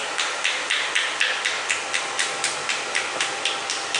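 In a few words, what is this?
head massage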